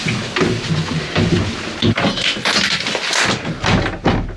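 A quick, irregular run of sharp knocks and thuds, about three a second, starting about halfway in.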